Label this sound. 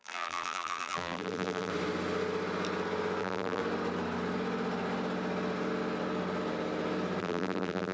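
motorcycle engine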